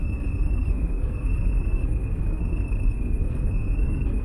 Stadtgarten, Köln - night ambience with crickets, jogger, train and churchbells
Köln, Stadtgarten, night ambience with crickets, jogger, train and 10pm churchbells
(Sony PCM D50, Primo EM172)
Köln, Germany